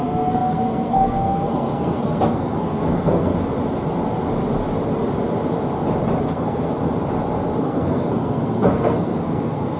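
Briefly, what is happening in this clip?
Keihan 800 series train heard from inside the passenger car: a steady rumble of wheels on rail.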